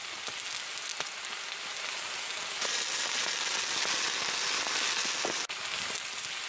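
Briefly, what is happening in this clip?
A pan of chili con carne sizzling and bubbling on the heat: a steady hiss thick with small crackles that jumps up and down in level at several abrupt changes.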